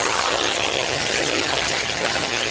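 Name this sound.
stream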